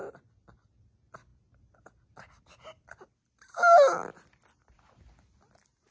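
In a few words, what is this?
dog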